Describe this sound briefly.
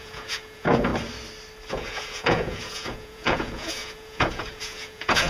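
Thin sheet steel flexing under hand pressure as it is bent toward a tube.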